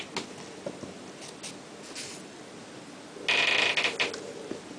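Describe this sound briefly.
Kittens scrabbling on a tiled floor while a feather toy is dragged past. Scattered light taps and scrapes.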